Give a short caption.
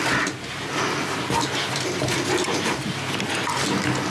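Handling sounds of camera gear being packed into a padded camera bag: fabric rustling with irregular light knocks and clicks as a rubber air blower and other accessories are pushed into the divider compartments.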